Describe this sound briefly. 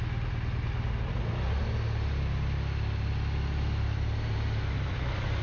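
BMW R1200GS Adventure's boxer-twin engine running on the move, under heavy wind noise buffeting the microphone.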